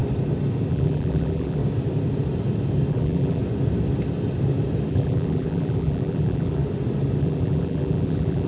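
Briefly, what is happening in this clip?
Road vehicle travelling at a steady speed, heard from inside the cabin: an even, low drone of engine and tyre noise with no marked changes.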